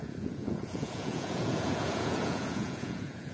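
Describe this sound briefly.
Small surf waves of the Sea of Azov breaking and washing up a sandy shore, the rush of water swelling and fading with each wave.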